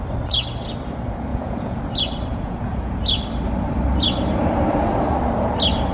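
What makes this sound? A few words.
bird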